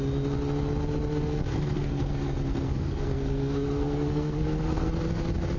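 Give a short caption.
Motorcycle engine running at a steady cruising pitch that rises and falls gently, under heavy wind rush on a helmet-mounted microphone while riding.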